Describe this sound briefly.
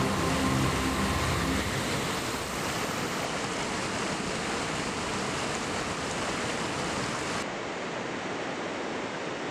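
Whitewater rushing over rocks in a mountain river and waterfall: a steady, even rush of water.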